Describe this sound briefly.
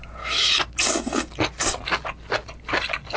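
Close-miked crunching and chewing of sauce-glazed mushrooms, enoki among them, in repeated bouts of crisp bites with short pauses between mouthfuls.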